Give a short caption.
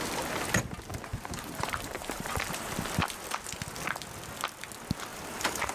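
Hailstones striking the RV, its metal steps and the gravel: scattered sharp clicks and knocks over a steady hiss.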